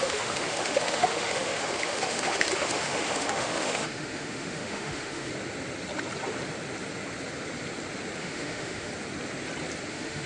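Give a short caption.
Shallow stream running steadily over rocks, with splashing footsteps of a person wading barefoot through the water.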